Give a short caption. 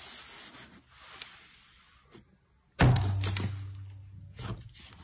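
Hands working slime. A faint crackle comes from crunchy red slime.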